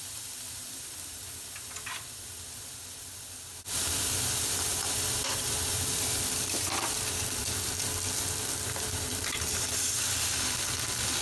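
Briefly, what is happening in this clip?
Onion paste and eggs frying in hot oil in a metal kadai.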